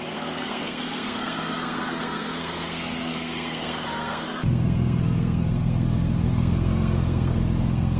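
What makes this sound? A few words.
diesel engine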